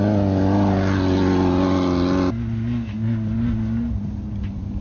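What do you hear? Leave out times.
Off-road race vehicle engine running hard at steady revs.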